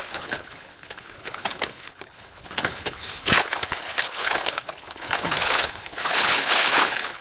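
Dry fronds rustling, crackling and snapping as they are pulled aside by hand, with a loud snap about halfway through and a denser stretch of rustling near the end.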